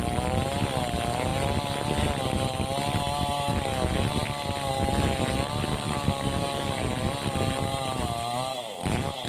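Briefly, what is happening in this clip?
Chainsaw running under load as it rips lengthwise through a log to saw it into planks, its engine pitch wavering as the chain bites into the wood.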